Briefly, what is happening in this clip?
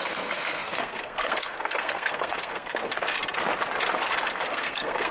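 Wind rushing over the microphone and water swishing along the hull of a small sailing yacht under way, with frequent light clicks and rattles.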